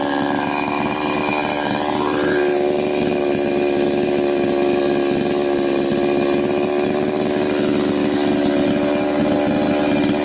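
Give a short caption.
Ogawa chainsaw with a 22-inch bar cutting through a log, the engine note dipping several times as it labours in the wood.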